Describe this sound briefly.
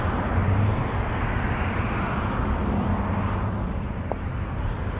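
A vehicle passing.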